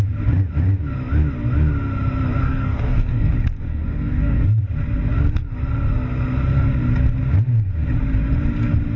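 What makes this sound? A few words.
motorcycle engine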